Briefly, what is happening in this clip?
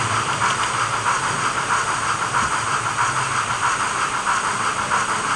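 Sound-fitted OO gauge model steam locomotive playing its recorded sounds through its small speaker.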